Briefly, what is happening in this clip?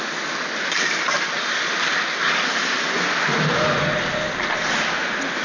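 Ice hockey rink sounds: skates scraping and carving on the ice, with scattered clacks of sticks and puck.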